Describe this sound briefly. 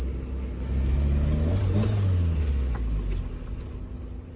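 Tofaş Doğan SLX's four-cylinder engine, heard from inside the cabin, being driven hard.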